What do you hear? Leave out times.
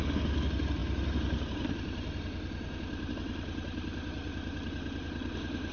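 Honda NC750X's parallel-twin engine running on the move, with an even, low firing pulse.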